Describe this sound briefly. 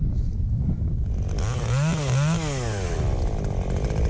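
Stihl MS 150 two-stroke top-handle chainsaw running, revved up and down in three bursts with steadier running in between.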